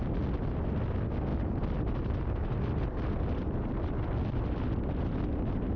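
Wind rushing over the microphone of a camera held out of a moving passenger train's window, with the train's running noise beneath. Loud and steady throughout.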